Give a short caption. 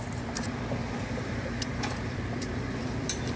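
Pressure washer running: a steady engine drone under the hiss of a high-pressure water spray.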